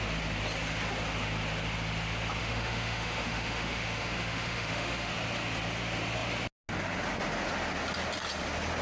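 A motor running steadily with a low hum over an even hiss. About six and a half seconds in, the sound cuts out for an instant and comes back without the hum, leaving the hiss and a few faint clicks.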